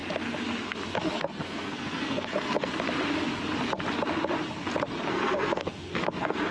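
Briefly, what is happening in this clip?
Fezzari La Sal Peak mountain bike being ridden along a dirt trail and through berms.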